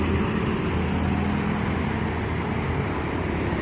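Diesel engine of an intercity coach bus pulling away, a steady low drone that slowly fades as it drives off.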